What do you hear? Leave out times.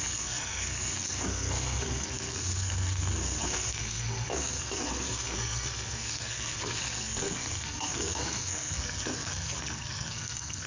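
Sliced okra sizzling steadily as it fries in oil in a kadai while a metal spoon stirs it through the spice powders, with a few short scrapes and clicks of the spoon against the pan.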